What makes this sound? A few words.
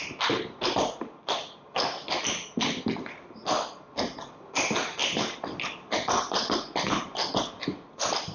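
tapping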